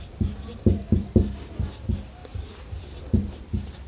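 Marker pen writing on a whiteboard: a string of short, irregular strokes, busy in the first second and a half and again near the end, with a lull in between.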